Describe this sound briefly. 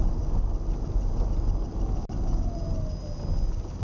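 Car engine and road noise heard inside the cabin.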